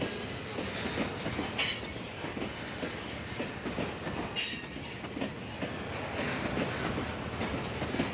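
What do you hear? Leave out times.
Loaded coal hopper cars of a long freight train rolling past, their steel wheels clicking and rumbling steadily over the rail joints.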